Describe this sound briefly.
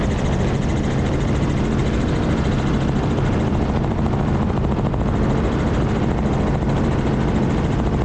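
Helicopter in flight, its rotor and engine running steadily with a low drone under a rushing noise, heard close up from a camera mounted on the helicopter's underside.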